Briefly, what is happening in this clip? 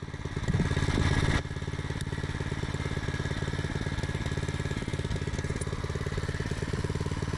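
Small gasoline engine of a gravel plate compactor running.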